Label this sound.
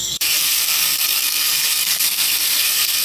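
water stream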